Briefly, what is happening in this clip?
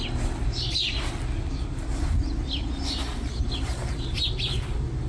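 Wild birds chirping.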